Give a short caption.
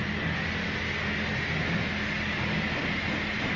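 Pressure washer running and spraying steadily.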